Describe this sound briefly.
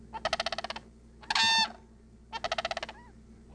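Sandhill cranes calling in flight: about five rolling, rattling calls in quick succession, with fainter short calls from the flock between them.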